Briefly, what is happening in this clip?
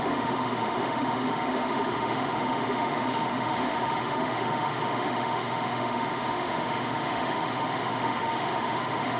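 Small step-pulley wood lathe running steadily, a constant motor hum with several held tones. Faint high scratching comes and goes as hands work the spinning rosewood piece.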